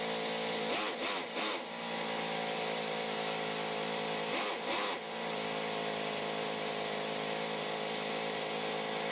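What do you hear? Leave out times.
Miniature V8 model engine running at high speed.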